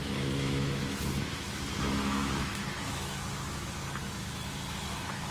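An engine running, louder for the first three seconds and then easing down to a lower steady hum.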